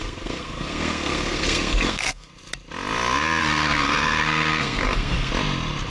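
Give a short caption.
Honda dirt bike engine running hard under a rider on a trail, the throttle rising and falling.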